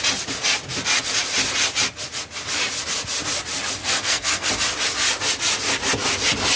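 Hand sanding with sandpaper on the epoxy-primed wooden hull of a fishing boat: quick, repeated scratchy strokes, about four or five a second, smoothing the rough primer coat.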